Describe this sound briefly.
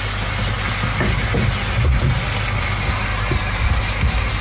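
Sweet-and-sour pork stir-fry sizzling in a frying pan with a steady hiss. A few sharp knocks and clicks of utensils on the pan and the wooden chopping board come through as greens are added and stirred in.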